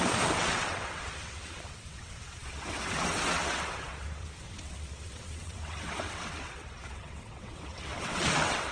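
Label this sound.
waves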